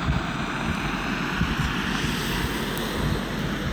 Soundscapes > Urban
Car passing by 19
car, city, driving, tyres